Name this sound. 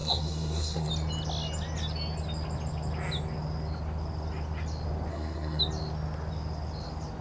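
birds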